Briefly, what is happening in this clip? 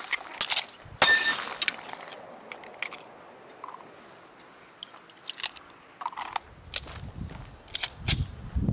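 Semi-automatic pistol firing single shots in a one-round-per-magazine reload drill: four sharp shots in two pairs.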